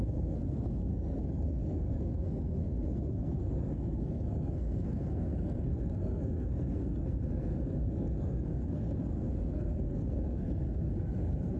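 Steady rumble of a Boeing 737-300's CFM56-3 jet engines heard inside the cabin as the plane rolls along the runway.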